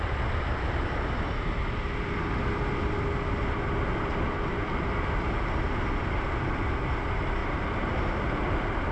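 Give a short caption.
Heavy wind rush on the microphone and tyre noise from a Lyric Graffiti electric moped-style bike at full throttle, settling near 34 mph.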